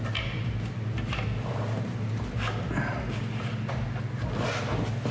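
Clutch pressure plate handled against the flywheel while its bolt holes are lined up, giving scattered light clicks and knocks of metal on metal, over a steady low hum.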